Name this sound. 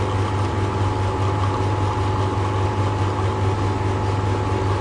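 espresso machine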